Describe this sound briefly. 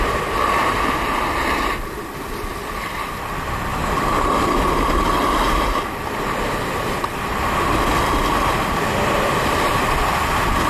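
Skis running and turning on a groomed piste, with wind rushing over the camera microphone. The rush is loud and steady, swelling through the turns and dropping briefly several times between them.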